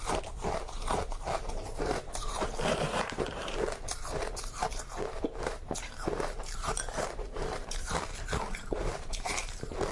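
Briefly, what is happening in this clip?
Biting into and chewing powdery frozen ice dipped in matcha powder, close-miked: many sharp, quick crunches.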